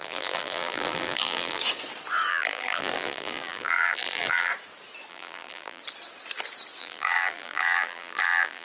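A crow cawing several times, ending in a run of four harsh caws about half a second apart.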